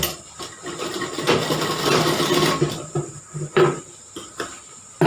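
Sewing machine stitching a seam in short runs: one run of about a second and a half, then a stop with a few sharp clicks, and it starts again loudly near the end. The short runs belong to sewing a curved seam little by little while the cloth is eased along.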